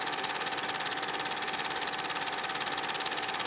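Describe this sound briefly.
Cine film projector running: a steady mechanical whir with a constant high hum.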